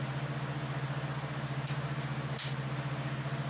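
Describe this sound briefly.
Steady low machine hum, with a few light clicks and taps.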